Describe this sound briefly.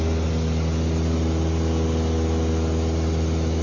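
Cabin drone of a Cessna 172SP's four-cylinder Lycoming engine and propeller in cruise, a loud, steady low hum with an even tone.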